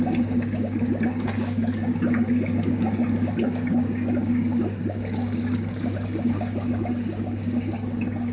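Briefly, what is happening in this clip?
Water gurgling and crackling as it flows into the clear filter housings of a reverse osmosis system during its flush cycle, over a steady low hum. There is no real pressure yet because the booster pump is not running.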